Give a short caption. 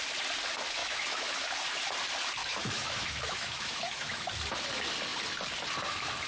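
Steady trickling and splashing of running water.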